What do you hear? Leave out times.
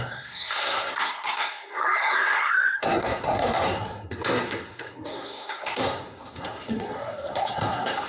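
Dishes, pots and cutlery clinking and knocking in a stainless steel sink as they are washed by hand, with water splashing.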